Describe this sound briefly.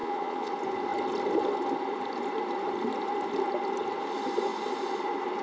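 The plant's intake pumps running, heard underwater as a steady drone with a constant hum tone.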